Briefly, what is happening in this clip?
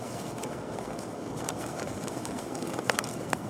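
Newspaper pages rustling and crinkling as the sheets are turned and held open: a few short, crisp rustles over a steady low background hiss.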